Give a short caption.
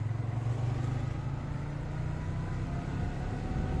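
Motorcycle engine running steadily while ridden on a wet road, with wind and tyre noise.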